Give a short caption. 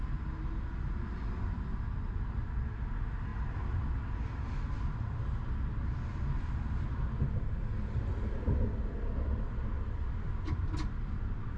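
Škoda 39T low-floor tram running along the track, heard from inside the vehicle: a steady rumble of wheels on rails under a steady whine from the drive.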